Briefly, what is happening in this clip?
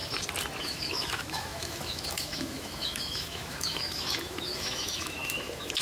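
A person eating with his hands: scattered wet smacks and sucking clicks from chewing steamed goat-head meat, a few of them sharp and loud. Small birds chirp faintly in the background.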